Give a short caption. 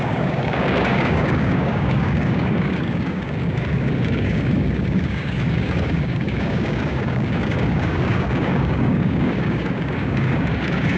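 Continuous rumbling, rushing noise of the Tacoma Narrows Bridge deck collapsing and crashing into the water below, heard on an old film soundtrack, with no separate sharp impacts.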